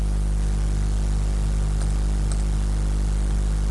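Steady low electrical hum with a faint hiss, and two faint mouse clicks about one and a half seconds in, half a second apart.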